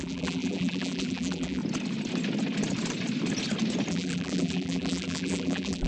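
Horse-drawn stagecoach rolling along, heard from inside the coach: a steady rumble of the wheels with constant rattling and creaking of the coach body, and a heavier jolt about five and a half seconds in.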